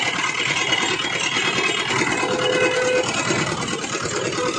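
Small engine driving a belt-driven sugarcane juice crusher, running steadily with a rapid, even chugging.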